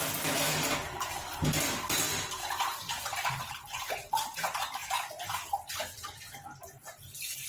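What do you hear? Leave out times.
Kitchen tap running onto hands and utensils in a stainless steel sink: steady splashing water with frequent clinks and knocks of steel vessels and glass tumblers being handled and rinsed.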